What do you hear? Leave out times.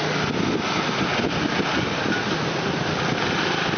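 Street ambience: a steady wash of traffic noise from passing motorbikes and vehicles, with voices talking in the background.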